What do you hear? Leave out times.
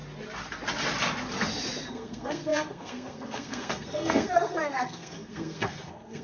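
Indistinct voices in a small enclosed room.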